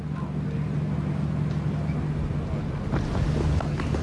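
Steady low hum of outdoor ground ambience, then near the end one sharp crack as a cricket bat strikes the ball for a lofted shot.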